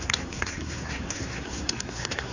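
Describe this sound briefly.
Domestic cat licking and grooming its front paw close to the microphone.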